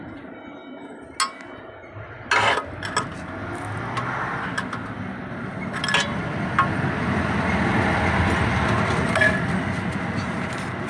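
A handful of sharp metal clinks and taps as a steel rod in the splined hub of a clutch disc is worked around to center the disc in the pressure plate, over a low rumble that swells through the middle and eases off near the end.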